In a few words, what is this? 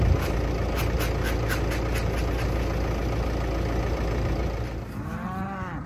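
cattle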